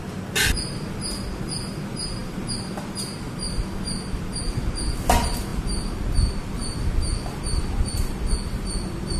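Insect chirping: a short high note repeated steadily, nearly three times a second, starting about half a second in. Two sharp knocks, one about half a second in and one halfway through.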